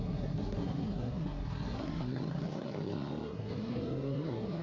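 Motorcycle engines under way. The engine note rises and falls, then climbs steadily in pitch through the second half as the bikes accelerate, over a constant rush of riding wind.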